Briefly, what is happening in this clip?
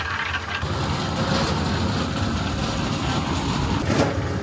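Electric drum concrete mixer running, a steady motor hum with the gritty rattle of mix tumbling in the turning drum.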